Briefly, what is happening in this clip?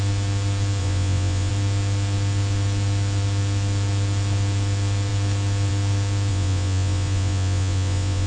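A steady, unchanging low electrical hum over faint hiss, typical of mains hum picked up in the recording chain.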